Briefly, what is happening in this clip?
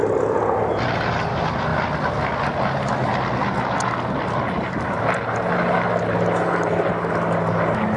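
Vought Corsairs' Pratt & Whitney R-2800 radial engines and propellers during a pairs flying display, the engine note sliding up and down in pitch as the aircraft pass and manoeuvre.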